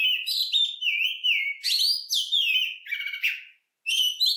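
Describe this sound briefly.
Oriental magpie-robin (kacer) singing.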